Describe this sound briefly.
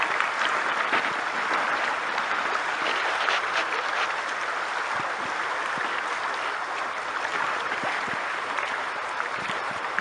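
Fast-flowing river running steadily: an even rush of moving water with small splashes.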